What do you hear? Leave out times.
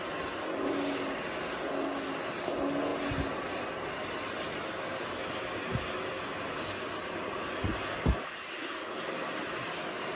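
World Dryer SLIMdri L-973A stainless-steel hand dryer blowing: a loud rush of air with a steady high motor whine, started by a hand under its sensor.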